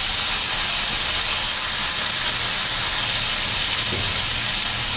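Boiled chana dal sizzling in hot oil and spice masala in a kadhai: a steady hiss that eases slightly toward the end.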